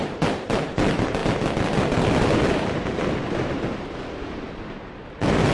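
Fireworks: a quick run of sharp bangs, about three a second, blending into a dense crackle that slowly fades, then a fresh loud burst near the end.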